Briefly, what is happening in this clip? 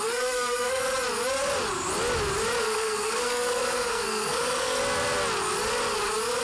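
Four 2204 brushless motors spinning 5x4.5 props on a quadcopter, heard from the craft's onboard camera.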